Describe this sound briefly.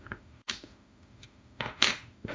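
Plastic interlocking toy building blocks clicking and clacking as pieces are pressed together and set down on a table: an irregular string of sharp clicks.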